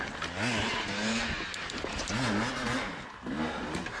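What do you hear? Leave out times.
Enduro motorcycle engine revving up and down in short throttle bursts, with scattered sharp knocks.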